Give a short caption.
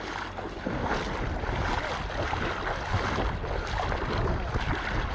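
Shallow seawater sloshing and lapping right against the microphone, with wind noise on the mic.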